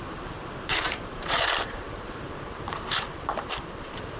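Steel trowel scraping and spreading wet cement mortar over a concrete floor: four short scraping strokes, the longest and loudest about one and a half seconds in.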